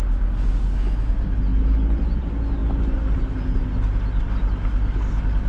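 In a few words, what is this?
vehicle engine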